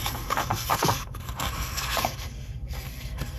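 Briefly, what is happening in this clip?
Pages of a hardcover sticker book being turned and smoothed by hand: paper rustling and sliding, with a few sharp taps.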